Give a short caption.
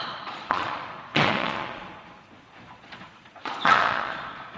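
Squash ball being struck back and forth in a rally on a glass court.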